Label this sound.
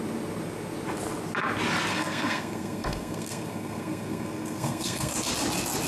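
knife cutting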